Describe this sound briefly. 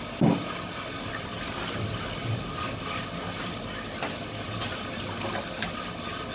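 Heavy cleaver chopping garlic on a thick wooden chopping block: a few single sharp chops.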